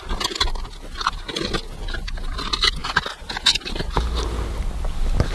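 A T15 Torx screwdriver backing small screws out of a plastic fan housing: faint, irregular clicks and scrapes, with a sharper click about a second in and another near four seconds.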